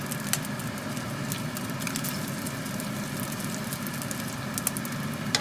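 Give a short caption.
Rice frying in hot oil in a nonstick skillet: a steady sizzle.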